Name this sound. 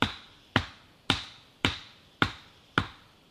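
wood chopping, saw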